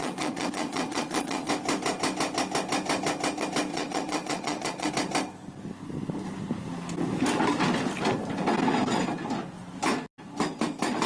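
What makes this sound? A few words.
hydraulic breaker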